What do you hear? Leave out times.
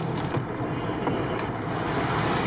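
Off-road 4x4 running with its engine humming and tyres working along a muddy, waterlogged dirt track, heard from inside the cabin.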